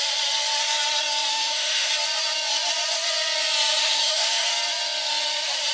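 Hubsan X4 H107L micro quadcopter's four small brushed motors and propellers whining as it hovers, with a steady hiss under a pitch that wavers and dips slightly near the end. The owner thinks one of its propellers is damaged.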